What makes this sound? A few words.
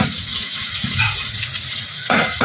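frying onions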